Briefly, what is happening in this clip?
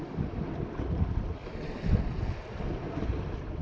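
Wind buffeting the microphone over choppy lake water lapping against a boat's hull, a gusty rumbling noise.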